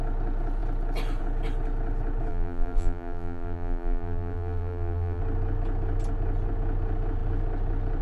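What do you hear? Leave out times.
Mercedes-Benz Citaro city bus engine running steadily, heard from on board.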